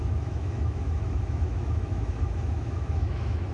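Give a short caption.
GE U20C diesel-electric locomotives running with a steady deep engine rumble as a loaded tank train approaches slowly.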